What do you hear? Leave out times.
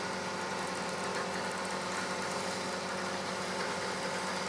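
Engine of a small amphibious dredging machine running steadily as it pushes through pond sludge, its pitch holding even throughout.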